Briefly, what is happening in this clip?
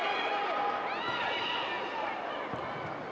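Football match ambience: players shouting on the pitch over a faint crowd murmur, the whole slowly getting quieter.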